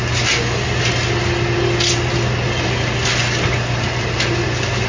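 Steady low mechanical hum in the kitchen, with a few faint light clicks as a wooden spatula stirs greens in a wok.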